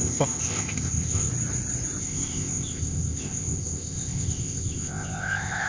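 A rooster crowing about four and a half seconds in, over a steady high drone of insects.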